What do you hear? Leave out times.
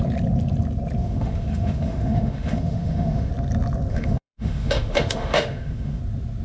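Hot water being poured from a metal mug into an aluminium mess tin, over a steady low rumble with a faint hum.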